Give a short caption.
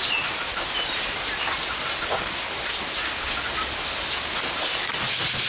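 Small paintbrush rubbing paint onto a rough plastered wall.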